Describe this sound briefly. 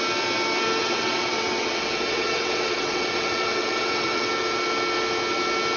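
CNC router with a DeWalt router as its spindle, running and milling a carbon fiber sheet under a dust-extraction shroud. It makes a steady motor whine over a constant rushing hiss from the spindle and the suction.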